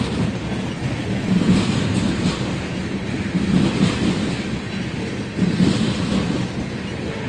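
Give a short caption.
A freight train of tank cars rolling past.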